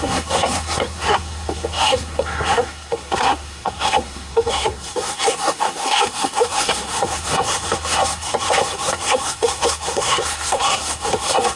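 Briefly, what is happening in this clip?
Hand saw cutting through a wooden board with steady, repeated back-and-forth strokes.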